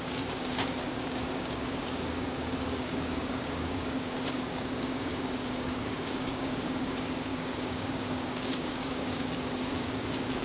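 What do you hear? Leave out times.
Sweet potato balls deep-frying in hot oil: a steady sizzle under a constant low hum.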